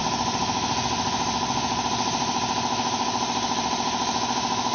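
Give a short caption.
A small electric motor running with a steady hum and whine.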